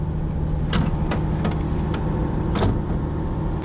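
Diesel railcar's engine and running noise, a steady low hum, loud through an open window, broken by a few sharp clicks and knocks.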